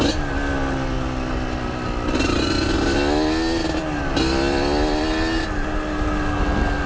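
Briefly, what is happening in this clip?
Kawasaki KMX125 two-stroke single-cylinder engine running under way.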